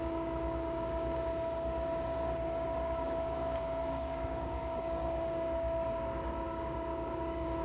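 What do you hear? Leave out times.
A vessel's engine running with a steady drone, several held tones over a low rumble.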